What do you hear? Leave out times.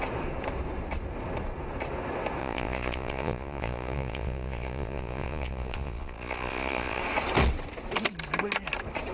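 Steady road and engine noise of a car driving, heard from inside through a dashcam.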